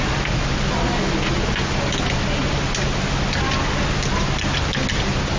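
A few scattered, irregular clicks of computer keys over a low steady hum.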